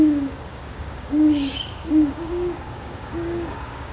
Soundscapes > Nature
Owls in neighborhood 08/28/2023
Sound of owls
night, field-recording, owls, nature